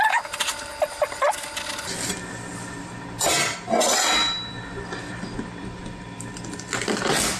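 A large watermelon being cut open with a cleaver: a noisy burst of about a second as the blade goes through the rind and flesh about three and a half seconds in, then another as the two halves are pried apart by hand and the melon splits open near the end.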